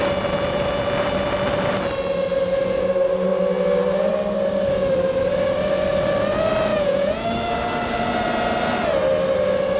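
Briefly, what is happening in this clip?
FPV racing quadcopter's brushless motors (MCB Primo 2207, 2450 kV) spinning 6-inch tri-blade props: a steady high whine whose pitch dips and climbs several times as the throttle changes.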